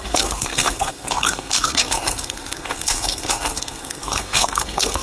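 Close-up mouth sounds of a man biting and chewing a chili-coated piece of food: irregular wet smacks and crunchy clicks, several a second.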